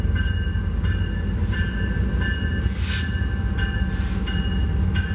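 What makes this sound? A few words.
freight train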